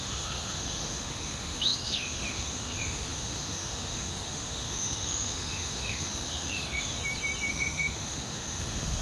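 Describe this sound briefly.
Steady high-pitched insect chorus, with short bird chirps and trills now and then.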